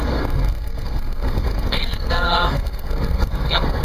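Steady low road and engine rumble inside a moving car's cabin at highway speed.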